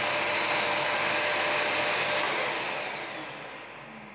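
Dyson DC37 vacuum cleaner running on a test after its motor was replaced: a steady rushing whine that cuts off with a click about two and a half seconds in, then the motor's whine falls in pitch and fades as it spins down.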